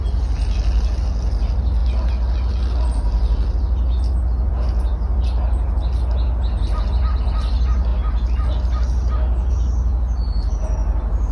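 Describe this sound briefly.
Outdoor birds calling now and then, with short runs of quick repeated notes, over a steady low rumble.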